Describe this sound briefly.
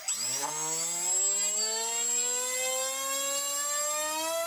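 Turnigy 2826-6 2200 kV brushless outrunner motor on a 3-cell pack, spinning a TGS 6x4 propeller on a thrust stand.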